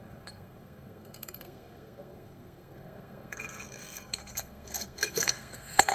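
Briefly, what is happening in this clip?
Metal parts of a scooter's front fork clinking and tapping as the damper rod and fork tubes are handled during reassembly.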